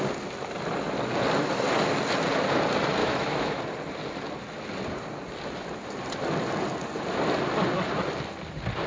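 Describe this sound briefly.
Heavy storm rain beating on a car's roof and windows, heard from inside the car: a dense, steady rush with a few brief dips.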